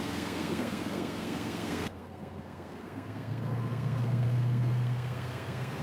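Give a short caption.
Motorboat engine running steadily as it tows a wakeboarder, a drone under the rush of water and wind on the microphone.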